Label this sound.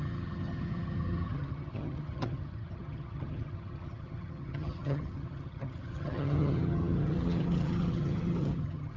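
boat motor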